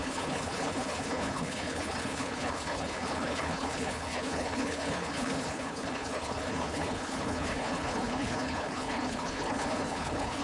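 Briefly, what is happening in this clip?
Metal-working lathe running steadily, a continuous even machine hum from its motor and drive.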